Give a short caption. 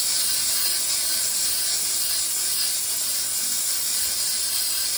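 Steam jetting at high pressure (145 psi) from the hand wand of a US STEAM Eagle Plus commercial steam vacuum, through a small detail brush onto wall tile: a steady hiss.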